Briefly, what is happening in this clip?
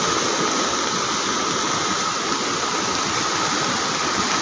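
Muddy floodwater of a swollen river rushing past in a steady, loud torrent, with a thin steady tone above it.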